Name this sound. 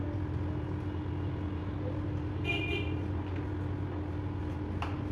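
vehicle horn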